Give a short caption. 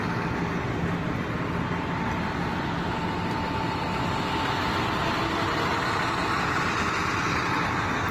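Steady rumble of idling engines and street traffic, with two blasts of a horn sounding several pitches at once: a short blast.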